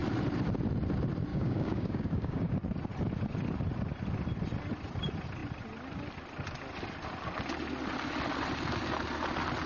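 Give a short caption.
A car driving, heard from inside through a camcorder microphone.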